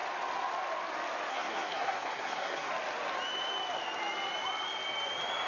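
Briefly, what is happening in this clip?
Crowd in an arena applauding and cheering.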